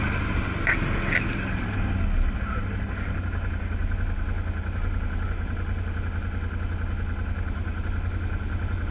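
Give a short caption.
2013 Can-Am 1000 XT ATV's V-twin engine running under way on a trail, its pitch shifting with the throttle.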